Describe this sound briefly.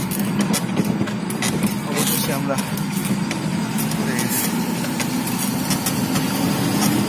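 A vehicle's engine running under load as it drives along a rough, rutted dirt track.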